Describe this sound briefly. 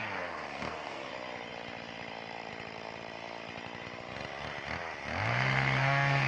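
Two-stroke chainsaw cutting firewood logs.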